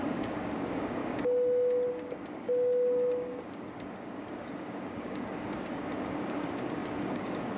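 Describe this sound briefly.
Airbus A320 cabin noise on approach: the steady hum and rush of its CFM56-5A1 engines and the airflow.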